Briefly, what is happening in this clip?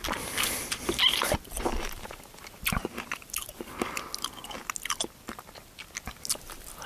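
A person chewing and biting food while eating with his hands, in short irregular bursts of mouth and food sounds.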